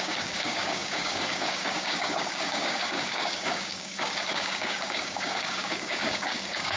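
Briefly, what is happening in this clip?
Continuous splashing from a child's flutter kick while swimming on a kickboard, legs churning the water behind him.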